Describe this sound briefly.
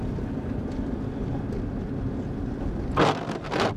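Steady road and engine noise inside a car cabin as the car drives over a snow-covered road.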